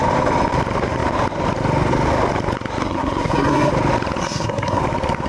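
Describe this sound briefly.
Single-cylinder dual-sport motorcycle engine running under way, heard from on the bike itself, with the clatter of a rough dirt track.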